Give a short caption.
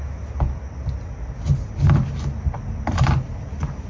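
Knife cutting limes on a plastic chopping board: a handful of scattered knocks and taps of the blade on the board.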